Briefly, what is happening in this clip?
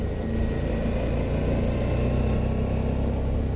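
A Suzuki V-Strom motorcycle's V-twin engine runs steadily at moderate revs while riding through tight corners at about 40 km/h.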